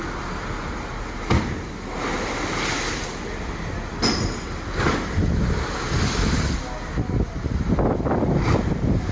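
Water in a ship's deck pool sloshing and crashing against the pool walls in several surging splashes, the pool set in motion by the ship rolling in rough seas.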